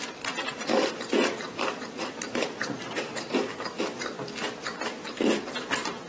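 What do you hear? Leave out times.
A person eating small pieces of food straight off a wooden tabletop with her mouth, close to the microphone: irregular crunching and chewing.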